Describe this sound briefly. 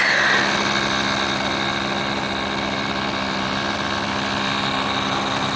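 Sig Kadet LT-40 model airplane's small engine running steadily while the plane taxis away down the runway, its note fading as it gets farther off.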